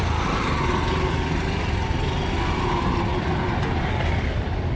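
Road traffic: a motor vehicle's engine running close by over steady street noise.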